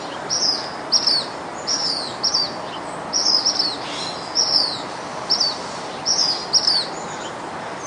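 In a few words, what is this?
bird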